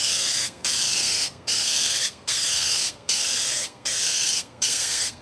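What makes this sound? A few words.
spray can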